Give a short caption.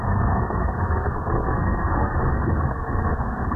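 Steady low rumble of outdoor background noise, with no distinct knocks or calls standing out.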